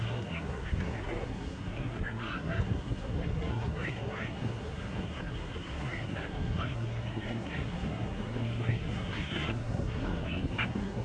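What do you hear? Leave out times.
Tug and boat engines on the river running with a low drone that swells and fades, under wind buffeting the microphone.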